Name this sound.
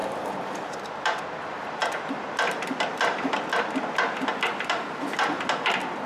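ratchet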